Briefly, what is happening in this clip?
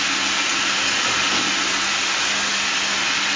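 Steady hiss with a faint low hum underneath.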